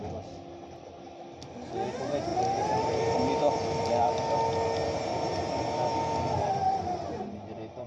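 Electric warehouse lift truck's hydraulic pump motor whining: it spins up about two seconds in, holds a steady pitch for around five seconds while the load is lifted, and winds down near the end.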